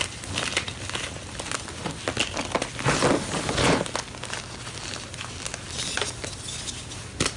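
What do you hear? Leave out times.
Blocks of gym chalk (magnesium carbonate) being crushed and crumbled by hand over a bed of broken chalk pieces: dry, gritty crunching and crackling, with several louder crunches as pieces give way.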